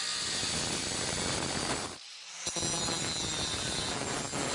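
Angle grinder with a thin cut-off wheel slicing through the rusted sheet-steel lower edge of a Mercedes W109 rear door. It makes a steady high whine with a gritty hiss, eases off briefly about one and a half seconds in, then bites again and stops near the end.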